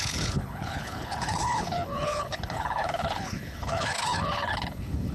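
Sandhill cranes calling: many overlapping rolling, rattling bugle calls, with the densest bursts about two and four seconds in, over a low rumble.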